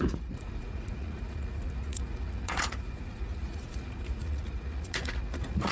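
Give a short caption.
DeWalt cordless drill running in four short bursts.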